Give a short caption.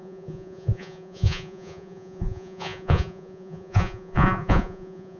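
Footsteps and foot taps of Vans Sk8-Hi MTE 2.0 DX high-top sneakers on a wooden floor: about ten soft thuds and scuffs of the rubber soles at uneven spacing.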